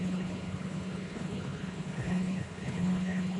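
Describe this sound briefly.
Kubota DC-70 Plus combine harvester running steadily under load while harvesting rice, its engine and threshing machinery making a constant, loud drone.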